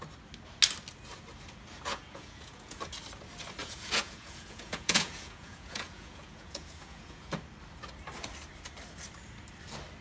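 Irregular clicks and knocks of a screwdriver and hands working on the plastic parts of an HP LaserJet M135a laser printer as it is taken apart, the sharpest about half a second in and again near the middle, over a low steady hum.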